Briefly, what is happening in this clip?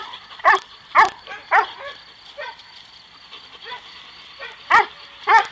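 Young Dobermann puppy barking excitedly on the leash, roused in a drive-stimulation exercise.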